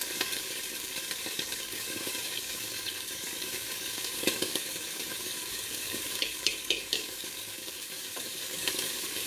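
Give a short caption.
Food sizzling in a frying pan, a steady hiss.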